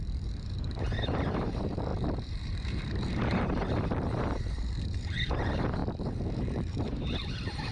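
Wind buffeting the microphone in irregular gusts, with a heavy steady rumble, over water washing against a small boat.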